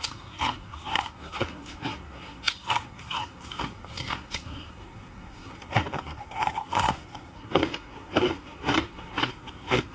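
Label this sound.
ice chewing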